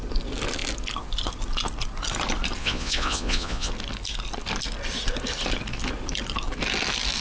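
Cooked crayfish shells cracking and crunching as they are pulled apart by hand, mixed with close chewing and biting. Many short sharp cracks run throughout, with a longer crackling stretch about six and a half seconds in.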